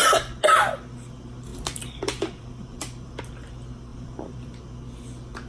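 A woman coughing twice in quick succession, sharp and loud, as food goes down the wrong way; a few faint clicks follow.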